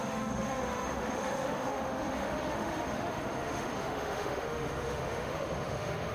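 Military transport helicopter in flight: a steady rotor and turbine noise, with a faint high whine that slowly drops in pitch.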